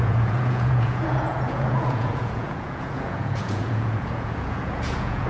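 Steady low rumble of road traffic below an enclosed pedestrian bridge, heard through its glass walls.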